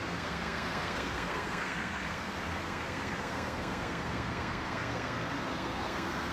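Steady vehicle noise: a low rumble with a faint hum under a constant hiss, unchanging throughout.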